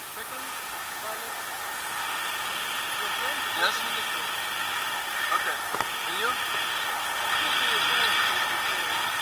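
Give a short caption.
Steady rush of air over the camera of a tandem paraglider in flight, swelling and easing in strength.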